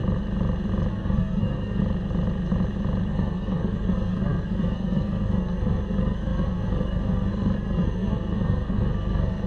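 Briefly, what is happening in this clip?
Diesel engine powering a circle sawmill, running at a steady speed with no load change.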